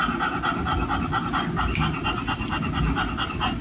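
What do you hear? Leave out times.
English bulldog panting steadily.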